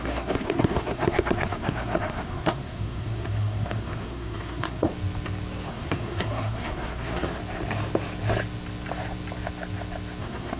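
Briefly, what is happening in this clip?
Paper pieces being handled and pressed onto a paper book box.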